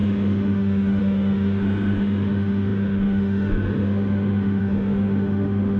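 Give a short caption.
John Deere X9 1100 combine harvester running steadily under load while harvesting canola: a constant, even machine drone with a steady low hum.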